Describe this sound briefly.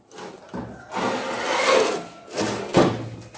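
A small single-cylinder engine being turned and slid around on a metal workbench.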